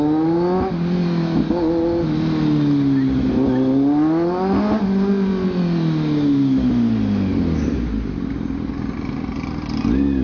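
Kawasaki Z900 SE inline-four engine through an aftermarket dual-pipe exhaust with the breadbox and catalytic converter deleted, revving up and down as the bike rides. It rises in pitch about half a second in, climbs again until about four and a half seconds in, then falls away as the bike slows.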